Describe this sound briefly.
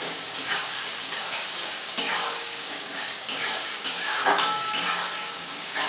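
Onion, tomato and spice masala sizzling in oil in a metal kadai as it is fried down, while a metal spatula stirs it, with irregular scrapes and clinks against the pan.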